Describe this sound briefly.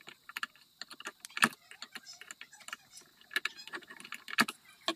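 Irregular small clicks, taps and metallic rattles of a brass clock movement being handled and worked loose inside a wooden mantel clock case.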